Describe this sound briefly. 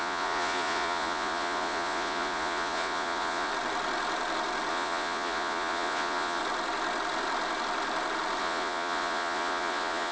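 A Bernina sewing machine stitching steadily at an even speed, edge-stitching a folded hem down.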